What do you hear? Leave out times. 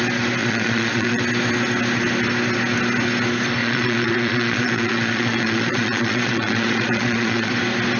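Myford 254 lathe running steadily under load while a twist drill bores out the rusted steel axle shaft in a rear hub: a constant hum with a higher cutting hiss over it.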